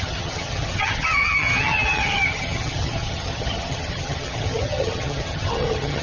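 A rooster crows once, a wavering call of about a second and a half. A few short, low calls follow about a second apart.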